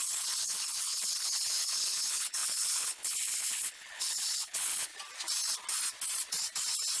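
Aerosol spray can of insulating protective lacquer hissing as it sprays a coat: one steady spray for about two and a half seconds, then shorter sprays with brief pauses, turning into quick short bursts near the end.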